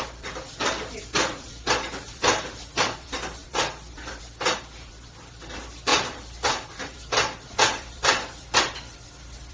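A series of about sixteen sharp strikes, roughly two a second and a little uneven, with a gap of over a second near the middle.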